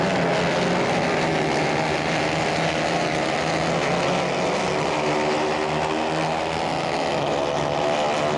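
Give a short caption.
Several racing kart engines running hard, their overlapping pitches repeatedly rising and falling as the karts accelerate and ease off.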